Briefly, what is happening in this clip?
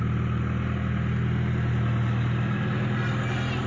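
Diesel engine of an LRT-110 rough-terrain crane, a Cummins 4BT, running steadily as the crane drives along a gravel driveway.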